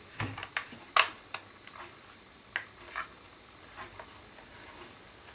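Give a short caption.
Light clicks and taps of small airsoft rifle parts being handled on a tabletop.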